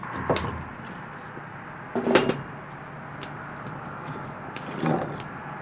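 Split firewood being handled and fed into a burning metal fire pit: a few hollow wooden clunks a couple of seconds apart, with small crackles from the fire between them.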